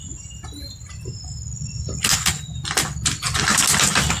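Close-up eating sounds: chewing and lip-smacking on grilled fish, a run of sharp irregular clicks that starts about halfway through and gets busier.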